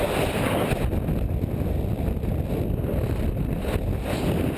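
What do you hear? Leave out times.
Steady wind buffeting the action camera's microphone during a tandem parachute descent under an open canopy.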